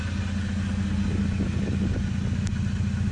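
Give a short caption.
Toyota Tacoma 3.5-liter V6 idling through a newly fitted aFe Hi-Tuck aftermarket exhaust, heard from near the tailpipe and underbody.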